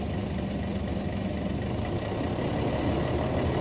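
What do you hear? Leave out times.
Mercedes-Benz O305 city bus's OM407 six-cylinder diesel engine heard from on board, idling steadily.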